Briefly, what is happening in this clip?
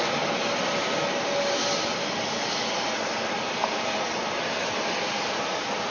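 Four CFM56-5C turbofan engines of an Airbus A340-300 climbing out after takeoff: a steady distant jet roar with faint steady whining tones, slowly fading as the airliner climbs away.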